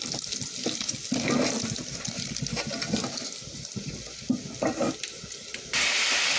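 Pork cracklings sizzling and crackling in hot fat in an aluminium pot, with a wooden spoon scraping the pot and lifting pieces out. Near the end, a much louder, steady sizzling hiss starts suddenly.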